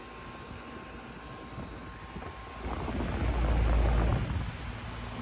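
Air conditioner condensing units running, a steady fan whoosh; from about two and a half seconds in, a loud low rumble as the camera comes over the 2015 2.5-ton GMC unit's top-discharge fan and its air blows across the microphone.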